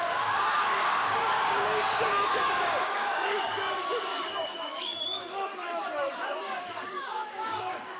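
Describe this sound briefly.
Crowd of spectators at a kickboxing bout shouting and cheering, many voices at once.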